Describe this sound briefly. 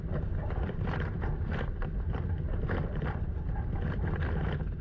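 Toyota Tacoma driving slowly on a rough dirt trail: a steady low rumble from engine and tyres, with frequent short rattles and squeaks from the truck's body over the bumps.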